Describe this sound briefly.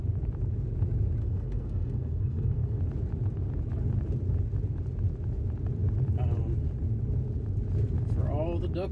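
Car cabin road noise from driving slowly on a wet, unpaved dirt road: a steady low rumble of tyres and a stiff sports suspension, with a few brief knocks from bumps in the road.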